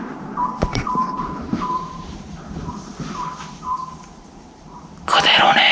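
Near-quiet room with a single sharp click about a second in and a faint, broken high tone; near the end a man whispers briefly.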